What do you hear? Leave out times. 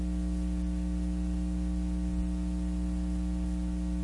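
Steady electrical mains hum with a faint hiss, unchanging throughout: the soundtrack of a silent film with no recorded sound.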